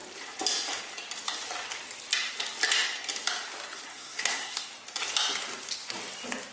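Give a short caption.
Bare hands kneading and turning raw halved coots with spices and chopped onion in a stainless steel pot: irregular wet squelching and slapping of meat.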